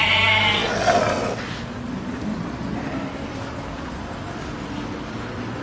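A goat in a crowded herd bleats once, a wavering call lasting about a second and a half, followed by quieter background sound from the penned herd.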